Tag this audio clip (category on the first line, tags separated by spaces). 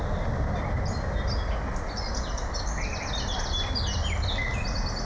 Soundscapes > Nature
alice-holt-forest field-recording soundscape nature